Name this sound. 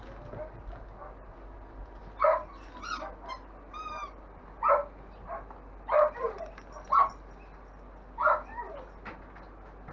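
puppy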